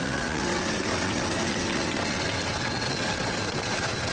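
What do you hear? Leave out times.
Off-road vehicle engine running under throttle while riding over rough ground, its pitch rising and falling a little as the rider works the throttle.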